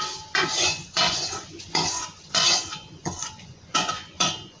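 A steel spatula scraping and knocking against a stainless steel kadai while stirring a tempering of onion, garlic and curry leaves in oil, about eight short clinking strokes at an uneven pace.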